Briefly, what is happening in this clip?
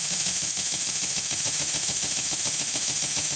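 Stuart S50 single-cylinder model mill steam engine running fast on compressed air at about 5 psi, its exhaust and motion giving a rapid, even beat.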